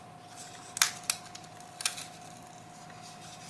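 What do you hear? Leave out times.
A TI-99/4A's plastic keyboard membrane sheets being peeled apart and handled, giving scattered crinkles and small clicks.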